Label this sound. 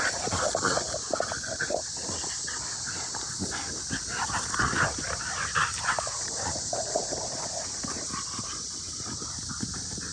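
dog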